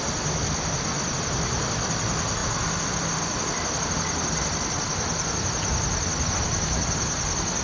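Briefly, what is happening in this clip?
Insects trilling in a steady, high-pitched chorus that runs on without a break, over a faint low hum.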